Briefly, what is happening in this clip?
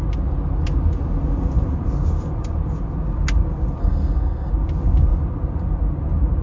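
Steady low rumble of a car's engine and tyre noise heard from inside the cabin while driving.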